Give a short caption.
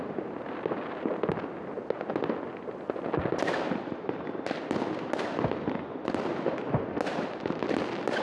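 Many fireworks and firecrackers going off at once: sharp bangs at irregular intervals over a continuous background of distant pops and crackle.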